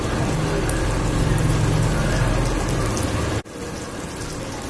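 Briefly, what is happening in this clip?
Dry fish and shallot gravy simmering in sesame oil in a pan, a faint soft crackling sizzle.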